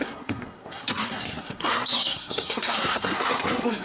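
Badminton rally on an indoor court: a run of sharp racket hits on the shuttlecock mixed with thumping footsteps on the floor, irregularly spaced.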